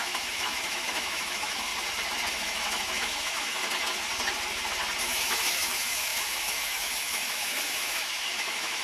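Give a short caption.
Large vertical band saw ripping a wooden plank lengthwise: a steady, hissing rush of the blade running through the wood.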